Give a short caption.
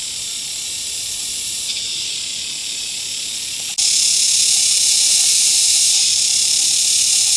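Insects droning steadily in a high pitch, the chorus jumping louder or softer at a few abrupt cuts.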